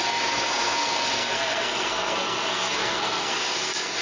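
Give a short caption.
NuWave countertop convection oven running, its fan giving a steady hum with a faint steady tone.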